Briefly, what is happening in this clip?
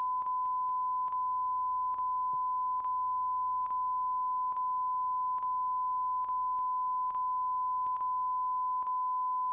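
Steady 1 kHz test tone, starting suddenly out of silence.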